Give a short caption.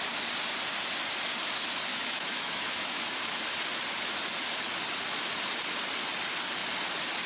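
Steady rush of flowing water, like a stream or waterfall, loud and unbroken.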